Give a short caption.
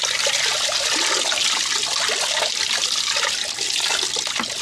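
Alum tanning solution running and splashing from a wet deer hide being wrung out by hand into a plastic tub of liquid.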